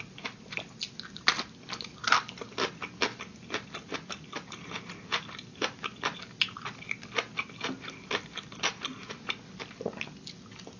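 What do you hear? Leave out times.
Close-miked chewing of a mouthful of saucy mushrooms.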